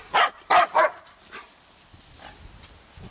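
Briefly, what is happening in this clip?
Bouvier des Flandres dogs barking excitedly in repeated bursts of quick barks, with a few short gaps.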